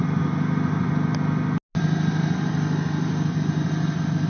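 Off-road vehicle engines running at a steady idle in the mud. There is a brief moment of silence just under two seconds in, then a steady engine idle carries on.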